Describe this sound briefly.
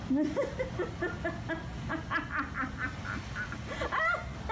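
Children laughing in quick, repeated bursts, in two long fits, over a steady low hum.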